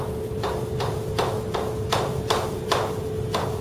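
Chalk tapping on a blackboard as a row of zeros is written, about ten quick strokes at two or three a second, over a faint steady hum.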